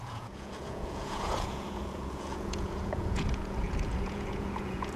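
Wind on the microphone and water around a small aluminium boat, with a low steady hum and a few faint ticks as a spinning reel is worked.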